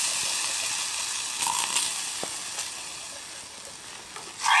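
Canned baked beans sizzling as they hit a hot metal pot on a campfire, with a few faint crackles; the sizzle dies away steadily. A short louder sound comes near the end.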